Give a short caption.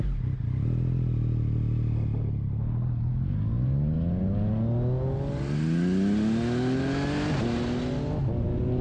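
Yamaha MT-09's three-cylinder engine running steadily.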